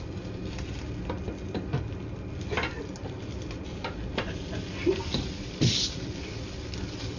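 Chicken rice and egg sizzling in a frying pan, with a spatula scraping and tapping against the pan. There are scattered clicks and a brief louder burst about five and a half seconds in.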